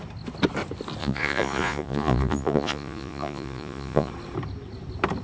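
Knocks and clicks from handling gear in a small aluminum boat, with a short steady hum from about three seconds in.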